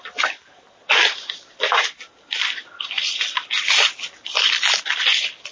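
Footsteps crunching through forest leaf litter and undergrowth: an uneven run of crunches, about three every two seconds.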